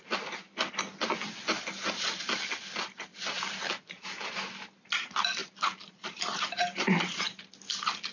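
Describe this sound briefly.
Close-miked eating sounds of cold noodles.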